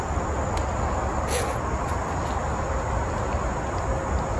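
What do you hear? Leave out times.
Steady outdoor background of low rumble and hiss.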